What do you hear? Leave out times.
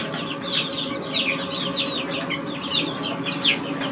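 A crowded flock of chicks peeping without pause, many short high cheeps overlapping.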